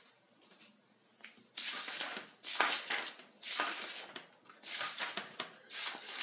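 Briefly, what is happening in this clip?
Paper pages of a practice-test booklet being turned by hand, each turn a rustle and flap.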